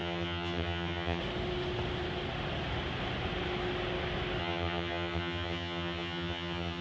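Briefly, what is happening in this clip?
Refrigeration evaporator fans of a zero-degree freezer warehouse running.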